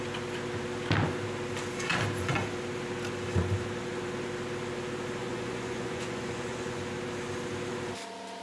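A few short knocks of oak moulding pieces being set and pressed against a wooden door panel, over a steady mechanical hum. The hum changes abruptly near the end.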